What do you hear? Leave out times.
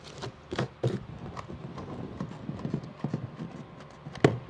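Scattered handling sounds of foam carpet underpad being fitted on stair treads and trimmed with a carpet knife: taps, short scrapes and tearing.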